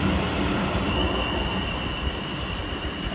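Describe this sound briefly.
South Western Railway electric multiple unit running away along the platform, its rumble fading steadily as it goes.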